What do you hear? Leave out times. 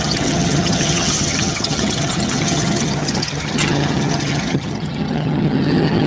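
Pieces of white perch deep-frying in hot grease in a small tabletop fryer basket: steady bubbling sizzle with fine crackles, the fish nearly done.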